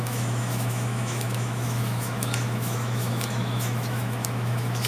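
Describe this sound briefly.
Pokémon trading cards being flipped through and slid past one another by hand: scattered faint clicks and rustles. Under them runs a steady low hum, the loudest sound.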